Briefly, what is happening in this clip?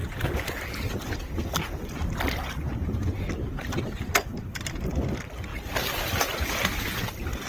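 Wind buffeting the microphone on an open boat, a constant rough rumble with scattered knocks.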